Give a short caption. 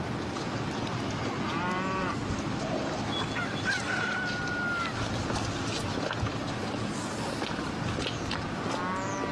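A steady rushing outdoor ambience fills the first two-thirds.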